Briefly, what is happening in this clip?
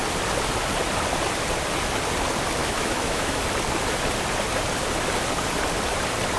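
Steady, even rushing noise that spreads across the whole range from low to high and does not change.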